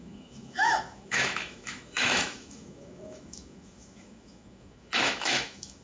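Short rustling and clattering handling noises, four or five in all, from a toddler playing with plastic toys. A brief high squeak comes about half a second in.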